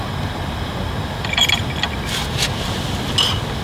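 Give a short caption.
A steady low rumble with a few small clicks and clinks scattered over it.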